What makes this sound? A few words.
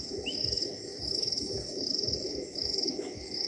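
crickets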